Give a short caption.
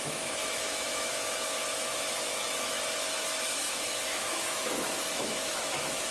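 Chain-saw cutting unit of a PRINZ PC120 package cross-cut line running steadily as its bar cuts down through a stacked package of sawn timber boards.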